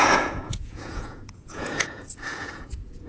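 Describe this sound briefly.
Mountain bike tyres rolling through a thick layer of dry fallen leaves on a dirt trail, an irregular crunching and rustling, with the rider's breaths heard now and then.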